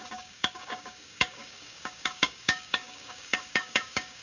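Two metal spatulas chopping and scraping shaved beef on a hot flat-top griddle: about a dozen sharp, ringing clacks of steel on the griddle plate at an uneven pace, over a steady sizzle of the meat frying.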